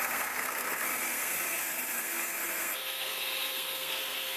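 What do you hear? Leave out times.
Vertical milling machine's cutter cutting into a metal hexagon nut held in a vise.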